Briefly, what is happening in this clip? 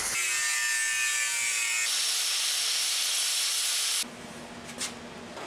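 An angle grinder in a cut-off stand cutting a piece of metal held in its vise, its whine falling as it bites.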